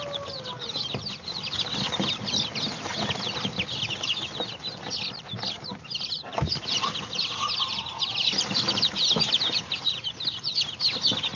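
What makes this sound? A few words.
chicks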